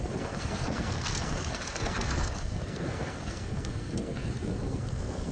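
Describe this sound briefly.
Wind buffeting the camera microphone over the rumble of mountain bike tyres rolling on a hard-packed gravel dirt trail, with scattered clicks and rattles from the bike.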